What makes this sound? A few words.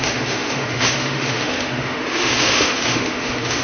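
plastic bag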